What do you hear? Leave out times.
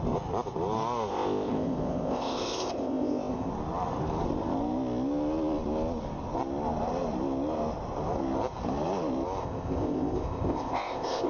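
Dirt bike engine recorded on board while riding, its pitch rising and falling again and again with throttle and gear changes.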